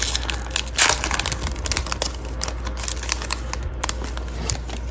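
Foil hockey card pack wrapper (Upper Deck Synergy) being torn open by hand: crinkling and crackling, loudest about a second in, then quieter crinkles as the wrapper is pulled apart.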